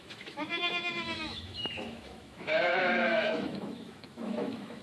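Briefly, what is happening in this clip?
Boer goats bleating.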